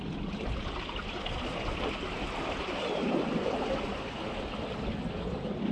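Seawater washing and trickling among shoreline rocks, a steady rushing noise.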